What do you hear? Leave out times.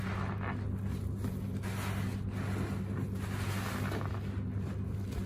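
A big foam block sponge loaded with thick soapy suds, squeezed and worked by gloved hands in a tub of foam.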